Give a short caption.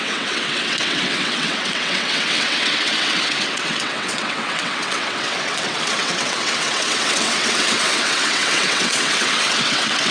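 Model train running on the layout's track.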